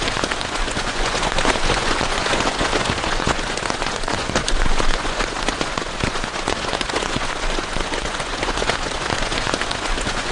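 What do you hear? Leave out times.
Heavy rain falling steadily on a surface, a dense hiss of many drops.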